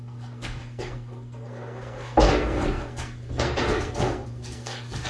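A motorcycle being wheeled onto a steel lift table: a sudden loud clunk about two and a half seconds in, then a second burst of clattering and knocking about a second later, over a steady low hum.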